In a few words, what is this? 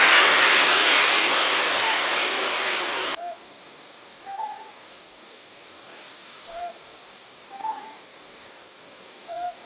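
owl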